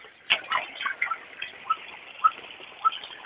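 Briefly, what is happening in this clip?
White-breasted waterhen calls.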